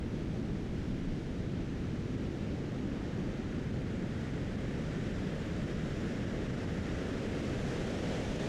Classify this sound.
Soundscapes > Nature